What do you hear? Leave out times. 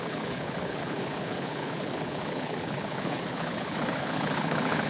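CEI ECL slitter rewinder running at speed through a roll of booklet labels: a steady mechanical whir of rollers and web.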